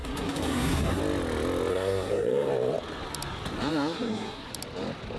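Off-road dirt bike engines revving up and down unevenly as the bikes are ridden up over rocks. The sound changes abruptly about two and a half seconds in, and a second short run of revving follows about a second later.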